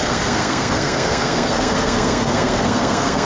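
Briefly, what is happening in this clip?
Steady rushing splash of a pond's spray fountain.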